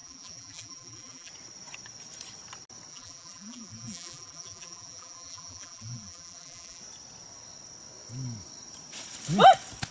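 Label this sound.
human grunt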